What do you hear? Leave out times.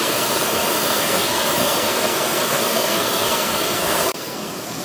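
River rapids.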